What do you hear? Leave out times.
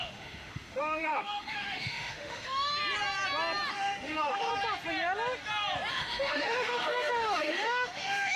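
Children cheering and shouting together after a goal: many high voices overlapping.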